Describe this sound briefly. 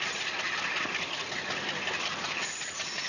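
WDM-7 diesel locomotive chugging under load as it hauls a passenger train away from a stop, heard from the coach right behind it, over the steady rumble of wheels on the rails.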